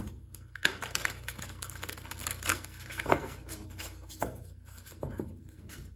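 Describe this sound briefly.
A deck of tarot cards being shuffled by hand: irregular light clicks and rustles of the cards sliding and tapping against one another.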